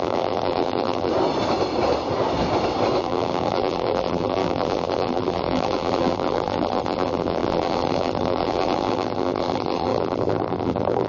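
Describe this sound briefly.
A freight train of container wagons, hauled by an EF65 electric locomotive, passing close by: a steady loud rumble and clatter of steel wheels on the rails as the long train goes through.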